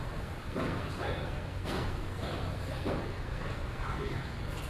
頭份中山市場, Toufen City - Traditional Markets
vendors peddling, Traditional Markets, Binaural recordings, Sony PCM D100+ Soundman OKM II
Toufen City, Miaoli County, Taiwan